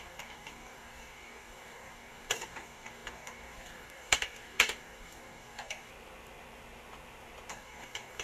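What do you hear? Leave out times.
Keystrokes on a Tandy TRS-80 Color Computer 2 keyboard as a command is typed out: scattered, irregular key clicks, a few louder than the rest, over a faint steady hum.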